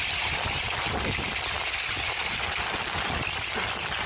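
Gusty wind of a dust storm rushing past and buffeting the microphone: a steady hiss over an uneven low rumble.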